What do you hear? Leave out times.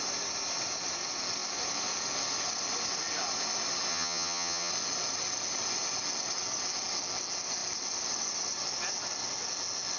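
CNC stone router's spindle running with a steady high whine as its water-cooled tool grinds through a stone slab.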